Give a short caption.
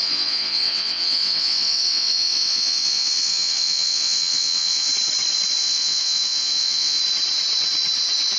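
High-pitched whistling tones: one steady tone.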